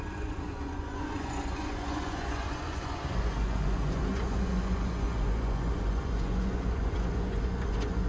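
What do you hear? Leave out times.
Compact excavator's diesel engine running loud and steady, heard from inside the cab as the machine digs.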